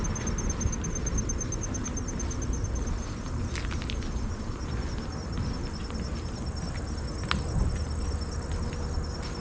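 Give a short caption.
Insects, likely crickets, trilling in a fast, even high-pitched pulse over a steady low rumble, with a few faint clicks.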